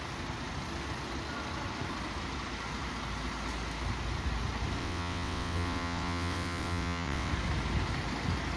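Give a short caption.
Articulated city bus idling at a stop amid steady traffic noise.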